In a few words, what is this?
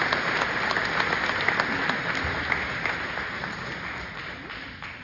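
applause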